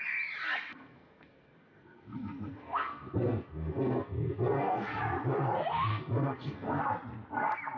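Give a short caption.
Baby macaque screaming as an adult pig-tailed macaque grabs and holds it down in shallow water.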